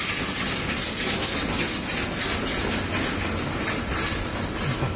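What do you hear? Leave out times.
Steady low mechanical rumble and hiss with frequent faint irregular knocks.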